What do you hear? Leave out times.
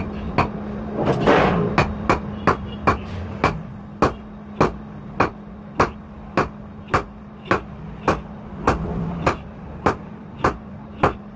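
Sledgehammer blows on a red-hot steel car axle on an anvil block.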